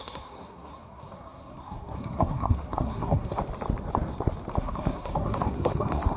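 Running footsteps on a woodland dirt path: quick, heavy strides that start about one and a half seconds in.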